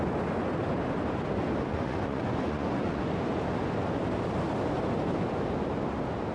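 Steady, unbroken wash of ocean surf.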